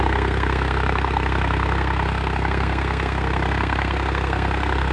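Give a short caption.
John Deere 5310 tractor's three-cylinder diesel engine running steadily at about 1300 rpm under load, pulling a cultivator through the soil.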